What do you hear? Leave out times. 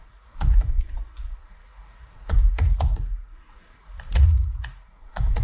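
Typing on a computer keyboard.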